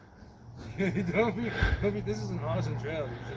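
A man's voice talking softly and indistinctly, starting about half a second in and trailing off shortly before the end.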